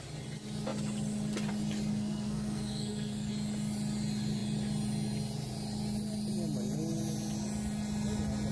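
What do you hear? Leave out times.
Electric paddlewheel aerators running on a shrimp pond: a steady low hum over a constant wash of churning water.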